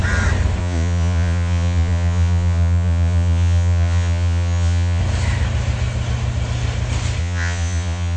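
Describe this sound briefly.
Diesel train's engine and running gear making a steady low rumble that slowly fades, with crows cawing over it.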